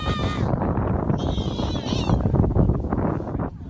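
Wind buffeting the microphone, with a child's high, wavering squeal in the first half-second and a shorter high cry about halfway through, as children slide down a sand dune on sandboards.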